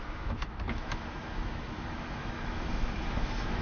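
Hyundai Palisade's electric rear sunshade motor running as the shade slides open over the rear glass roof. A few clicks come about a second in, then a steady motor hum runs until it stops just before the end.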